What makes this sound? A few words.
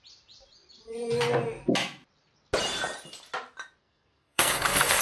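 glass breaking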